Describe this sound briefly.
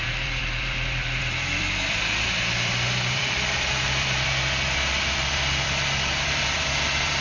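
Land Rover Series 109 station wagon's petrol engine running steadily under way, heard from inside the cab.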